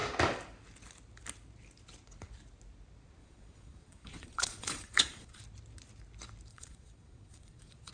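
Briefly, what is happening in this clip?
Glossy slime squeezed, stretched and pressed by hand, making clusters of sticky crackling clicks and pops with quiet gaps between.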